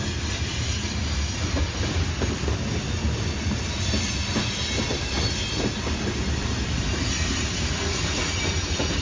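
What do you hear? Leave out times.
Loaded freight hopper cars of a woodchip train rolling past on a curve, with a steady low rumble and wheel clatter.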